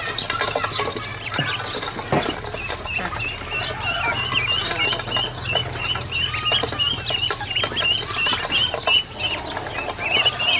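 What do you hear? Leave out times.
Ducklings peeping in runs of short, high, rising calls while they eat feed from a stainless steel bowl.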